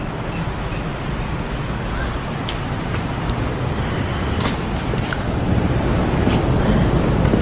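Steady rumble of ocean surf and wind, growing slowly louder toward the end, with a few sharp clicks of footsteps on loose stones in the middle.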